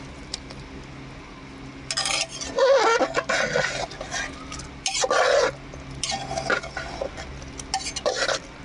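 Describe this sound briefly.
Metal clatter of an aluminium pressure cooker.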